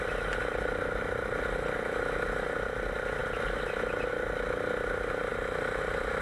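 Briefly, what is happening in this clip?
Go-kart engine running steadily under load as the kart laps the track, a constant buzzing drone that changes pitch only slightly.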